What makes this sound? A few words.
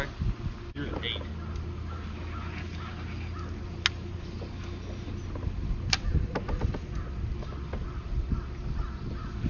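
trolling motor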